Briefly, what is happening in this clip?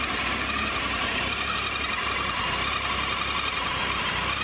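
Triumph Tiger 800 XRT's three-cylinder engine idling steadily.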